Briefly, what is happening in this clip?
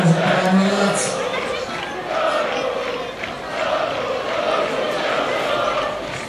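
Football crowd chanting together in the stands, a dense mass of voices that rises and falls in waves.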